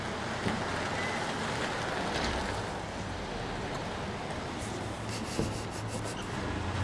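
Street traffic noise: an SUV drives past close by, a steady rush of tyre and road noise.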